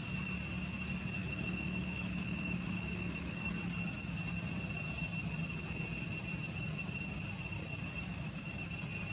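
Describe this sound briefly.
Cicadas droning in a steady, unbroken high-pitched whine, over a low rumble.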